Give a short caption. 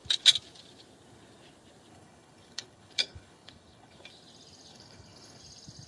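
A few sharp metallic clicks as the lower spring and shoes of a car's rear drum brake are handled and hooked together.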